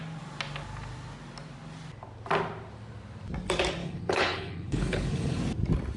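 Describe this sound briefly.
Carved wooden parts knocking and clacking as they are set down on a wooden tabletop: a string of separate knocks.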